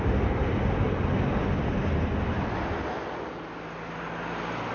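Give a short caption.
Airbus A380's four jet engines at takeoff thrust: a loud, steady rumble as it rotates, lifts off and climbs away.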